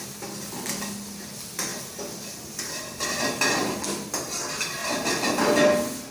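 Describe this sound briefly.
Metal spatula scraping and clanking against a wok as vegetables are stir-fried over a gas burner, with sizzling that swells in several louder surges.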